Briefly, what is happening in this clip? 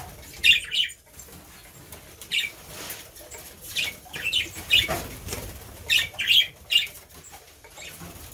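Small aviary songbirds, finches and canaries, giving short scattered chirps, with a few bursts of wing flutter as they fly about.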